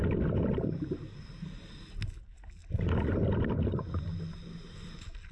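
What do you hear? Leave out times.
Scuba diver breathing through a regulator underwater.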